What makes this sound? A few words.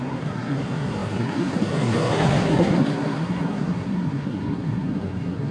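background noise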